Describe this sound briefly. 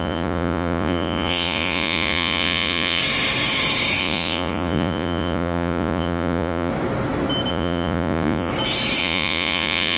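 Haas TM-1 CNC vertical mill cycling through automatic tool changes over a steady machine hum.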